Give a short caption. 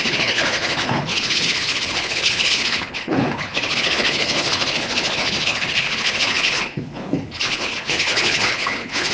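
A hand-held pad rubbing back and forth along a wooden shotgun stock, a continuous dry hiss broken by a few short pauses, with a few soft bumps as the stock is handled.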